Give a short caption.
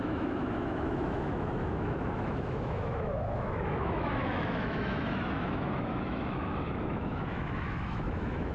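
Jet engines of a formation of military fighter jets flying past, a loud continuous rushing noise.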